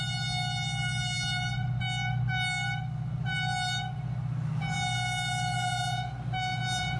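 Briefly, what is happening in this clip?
HGMU-30 diesel-electric locomotive approaching under load, its engine droning steadily while the horn sounds a long blast, a few short blasts, another long blast and a short one. A last blast drops in pitch as the locomotive passes.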